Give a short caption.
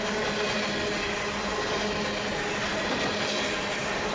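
Canadian Pacific freight train rolling past with the steady clatter of steel wheels on the rails. Several steady high-pitched tones of wheel squeal ride over the clatter as the cars take the sharp curves.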